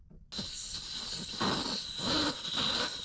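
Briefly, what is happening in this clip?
Air hissing out of a motorcycle tire through the valve stem as the valve core is unscrewed with a core-removal tool, deflating the tire. After a few faint clicks of the tool.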